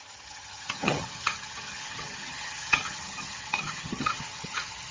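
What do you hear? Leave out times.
Omena fish and tomatoes sizzling in a stainless steel pot, with a metal spoon scraping and clinking against the pot as they are stirred.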